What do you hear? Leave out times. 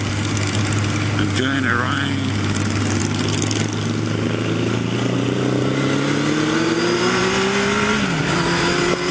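Honda CB1100SF X11's inline-four engine under way, with heavy wind rush on the helmet microphone.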